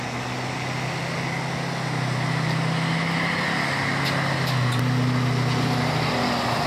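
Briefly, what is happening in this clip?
Road traffic.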